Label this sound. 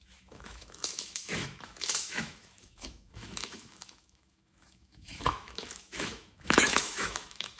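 slime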